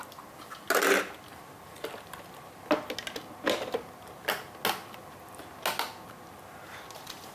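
Scattered plastic clicks and knocks as the parts of a Beaba Babycook baby food maker are handled: the lid opened and a part lifted out, with one louder clatter a little under a second in and a run of about six crisp clicks after it.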